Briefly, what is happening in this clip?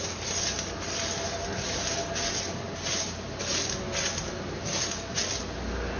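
Iron oxide granules rustling and scraping over the sculpture's tabletop as a hand-held tool is drawn through them, in irregular scratchy strokes with a couple of sharp clicks. A low steady hum runs underneath.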